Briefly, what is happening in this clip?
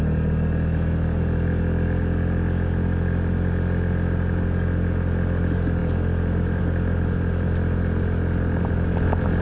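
Honda Ruckus scooter's 49 cc four-stroke single-cylinder engine running under way on a gravel road.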